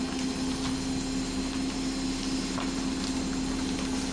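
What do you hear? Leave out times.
A steady hum, with a few short crinkles and taps of a paper cross-stitch pattern sheet being handled.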